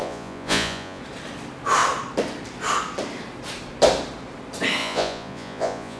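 Sneakers thudding and scuffing on the floor as the feet drive in and out during mountain climbers, in short irregular pairs about once or twice a second.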